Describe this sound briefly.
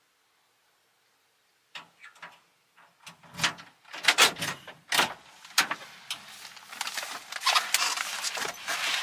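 Clicks, knocks and rustling of someone handling things inside a small van's cabin.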